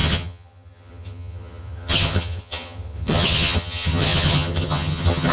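Airsoft guns firing in rapid full-auto bursts of quick clicks. One short burst comes at the start, a brief one comes in the middle, and a longer run of bursts goes from past halfway to the end.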